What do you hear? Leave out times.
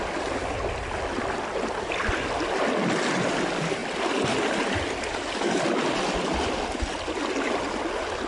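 A river running steadily over stones, with a few brief louder noises now and then.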